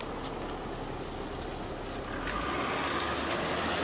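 Range Rover SUV's engine running with a low, steady rumble as the car pulls away slowly.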